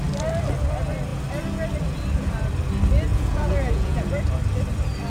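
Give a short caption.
Voices praying aloud, distant and too faint to make out words, over a steady low rumble.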